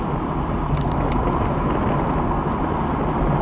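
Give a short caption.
Car interior noise while driving.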